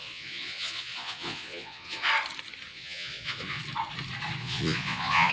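Short animal grunts and squeaks mixed with scraping and rustling, with a low steady sound joining in near the end.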